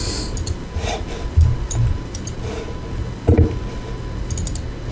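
Computer mouse clicks, scattered and light, with one louder dull thump about three and a half seconds in.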